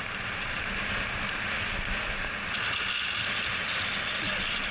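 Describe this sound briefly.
Motorcycle running at cruising speed on an open road, its engine a low steady rumble under heavy wind rush on the microphone. A few short falling sweeps cut through.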